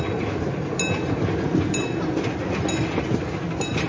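Panoramabahn park railway train running along its track with a steady rumble, and a sharp, ringing metallic click about once a second as the wheels pass over the rails.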